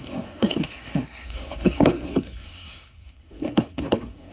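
Plastic tackle boxes and fishing gear being handled: a string of light knocks and clacks, the loudest about two seconds in and another sharp one near the end.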